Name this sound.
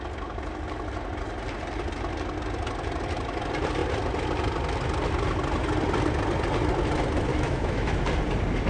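diesel locomotive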